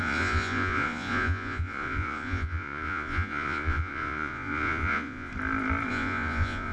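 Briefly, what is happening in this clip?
Racing ATV's engine running hard, heard through a camera mounted on the quad, with wind buffeting and irregular low knocks from the rough dirt track.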